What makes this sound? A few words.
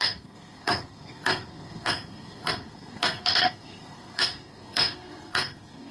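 hammer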